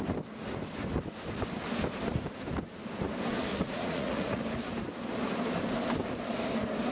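Strong storm wind rushing and buffeting the microphone from a vehicle close to a large tornado, in uneven gusts, with a low steady rumble from the moving vehicle underneath.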